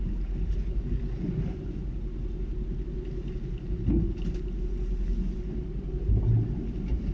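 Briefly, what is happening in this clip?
Steady low rumble of a small fishing boat on the water.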